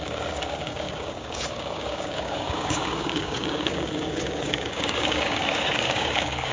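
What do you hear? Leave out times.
Small motor of a homemade cardboard toy truck whirring steadily as the truck drives along concrete.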